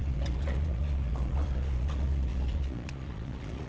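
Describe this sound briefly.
A boat engine running with a steady low hum.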